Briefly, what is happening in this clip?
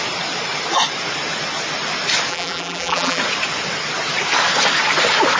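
Shallow stream water splashing as someone wades and snatches at fish by hand.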